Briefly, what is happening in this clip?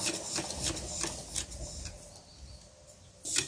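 Scale model of James Watt's 1788 whim beam engine running, its moving linkages and valve gear giving a steady, rapid clicking rhythm.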